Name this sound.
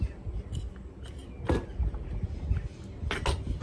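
potting tools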